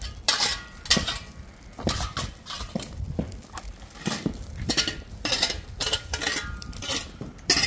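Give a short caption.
A hand tool striking and scraping dry, stony ground again and again in irregular strokes, some with a short metallic clink, as burning grass is beaten out.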